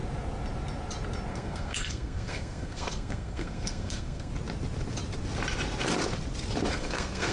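Hands handling a nylon backpack: scattered small clicks and fabric rustling, with a sharp click about one and a half seconds in and a louder rustle about five and a half seconds in.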